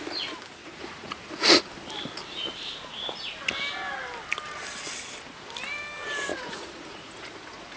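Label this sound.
animal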